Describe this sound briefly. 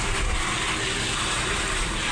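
Steady hiss of water running from a garden-hose spray nozzle, with a few low bumps from handling.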